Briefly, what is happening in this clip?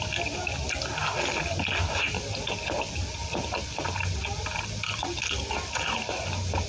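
Close-up eating sounds: chewing and crunching of hand-fed mouthfuls of rice with crisp fried bits mixed in, with many short crisp crackles and mouth clicks at irregular intervals.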